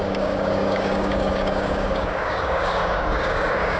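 Deutz-Allis 9170 tractor's diesel engine running steadily under load while pulling a high-speed tillage disk through the soil. About halfway through, the engine note drops back and a broader rushing noise rises.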